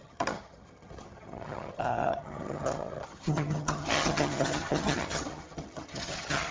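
Packaging on a new glass door being torn and pulled open by hand: irregular tearing, crinkling and scraping with scattered knocks.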